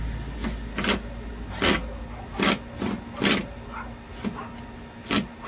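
Cordless drill/driver driving a screw in about nine short trigger bursts, each a brief whirring grind as the screw is fed in.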